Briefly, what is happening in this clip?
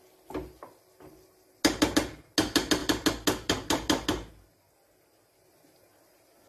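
Wooden spatula knocking against a frying pan of simmering meat sauce.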